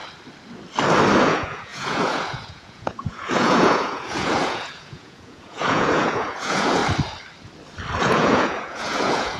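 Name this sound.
sea waves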